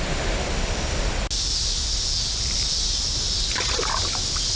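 Steady outdoor creek ambience, with a high steady hiss that starts after a brief dropout about one and a half seconds in. Near four seconds comes a short cluster of splashes and clicks as a fish strikes the lure at the surface.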